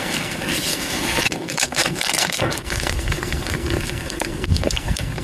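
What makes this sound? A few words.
kitchen handling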